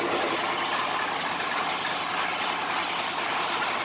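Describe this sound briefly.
Engine of a belt-driven borewell drilling rig running steadily at a constant speed, with the mechanical clatter of its pulleys, belts and gearing.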